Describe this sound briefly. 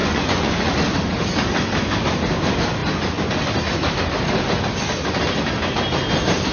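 HO scale model freight train's boxcars rolling across a model trestle bridge.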